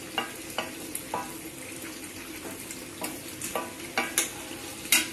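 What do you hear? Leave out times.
Metal spoon stirring and scraping masala gravy frying in a pan, with a soft sizzle and frequent irregular clinks of the spoon against the pan over a steady low hum.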